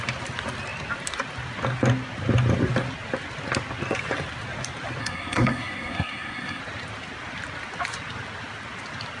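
Water splashing and sloshing in a shallow pool as salamanders are tipped back in, with a few sharp knocks, the loudest about five seconds in.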